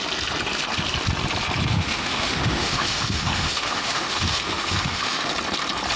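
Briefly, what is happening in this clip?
Well water gushing steadily from an outlet pipe and splashing, as a Leonberger dog drinks, lapping and biting at the stream.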